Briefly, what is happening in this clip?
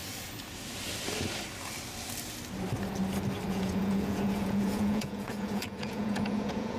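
Sharp plastic clicks and snaps of a Toyota RAV4's lower dashboard trim panel being pried loose with a screwdriver and pulled free by hand, many times over the stretch.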